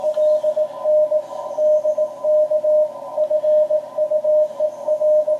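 Morse code signal on the 40-metre band received through an amateur radio transceiver: a single steady tone keyed in dots and dashes over receiver hiss narrowed by the CW filter.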